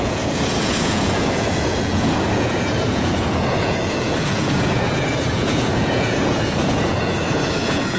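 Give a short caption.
Intermodal freight cars rolling past: a steady rumble and clickety-clack of steel wheels over the rails.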